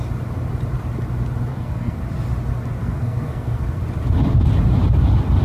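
Low rumble of a moving passenger train, heard from inside the carriage, growing louder about four seconds in.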